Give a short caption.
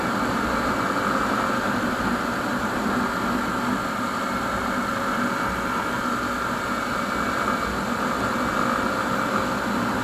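Motorcycle engine running steadily while cruising, mixed with wind and road noise on the microphone.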